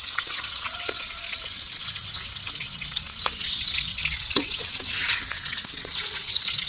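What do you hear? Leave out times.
Food sizzling as it fries in a pan, a dense steady hiss with scattered sharp clicks.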